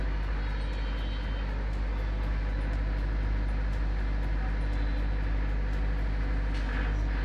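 Sakura SP22YD 22 kVA diesel generator running steadily at a constant drone, just after an automatic start on mains failure, warming up before it takes the load.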